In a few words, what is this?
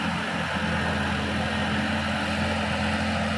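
tractor engine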